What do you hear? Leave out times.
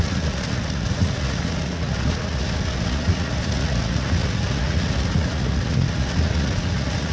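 Heavy rain drumming steadily on a vehicle's roof and windscreen, heard from inside, with a low rumble underneath.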